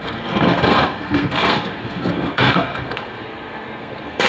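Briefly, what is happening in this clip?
Pieces of thin square steel tubing clanking and knocking as they are handled and set together on a steel bench.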